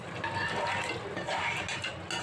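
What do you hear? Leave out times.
Mutton curry scraped out of a bowl and spread over half-cooked rice in a nonstick pan with a spoon: irregular scraping and clinks of the spoon on bowl and pan, with a light sizzle as the gravy meets the hot rice.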